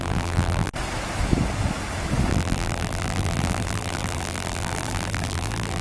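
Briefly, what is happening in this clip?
Water running and splashing down a stepped stone cascade fountain: a steady rushing noise, broken by a few abrupt cuts.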